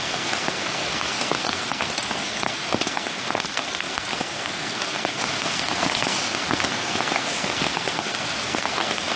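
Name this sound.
rain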